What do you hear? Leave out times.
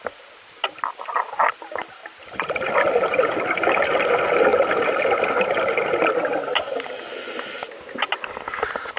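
Scuba diver breathing through a full face mask's regulator underwater: three long bubbling rushes of exhaled air, with quieter gaps between them holding scattered sharp clicks.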